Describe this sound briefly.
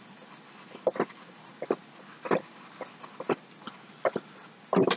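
Paintbrush stroking across a canvas.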